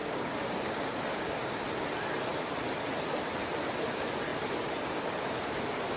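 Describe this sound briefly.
Running water, a steady even rushing like a stream or small waterfall.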